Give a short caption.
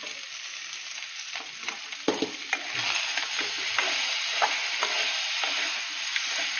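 Pork frying and sizzling in an aluminium pan while a metal spoon stirs it, scraping and knocking against the pan.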